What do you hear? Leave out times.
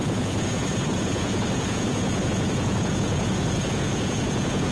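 RAF Boeing CH-47 Chinook running on the ground, its twin turboshaft engines and tandem rotors turning at a steady pace: a constant high turbine whine over a loud, unbroken rush of rotor noise.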